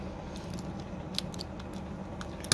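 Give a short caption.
Small clicks and taps of fingers handling an opened smartphone's internals, pressing flex-cable connectors and the NFC coil sheet into place.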